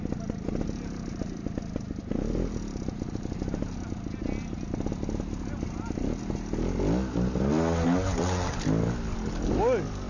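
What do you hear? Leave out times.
Trials motorcycle engine running, mostly idling.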